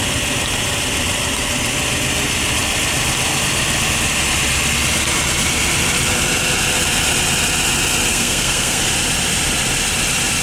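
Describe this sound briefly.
The 8.1-litre aluminium V16 engine of a 1932 Marmon Sixteen running steadily as the car is driven slowly, heard from inside the cabin.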